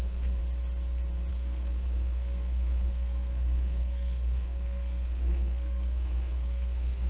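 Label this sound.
electrical hum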